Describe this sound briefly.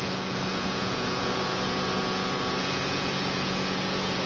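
Motorboat engine running steadily on the water, holding an even pitch and level throughout.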